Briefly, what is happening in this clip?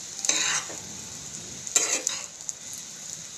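Egg fried rice sizzling in a hot pan while a spatula stirs and tosses it.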